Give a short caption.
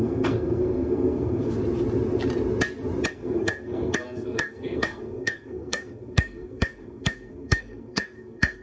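Hand hammer forging red-hot leaf-spring steel on an anvil.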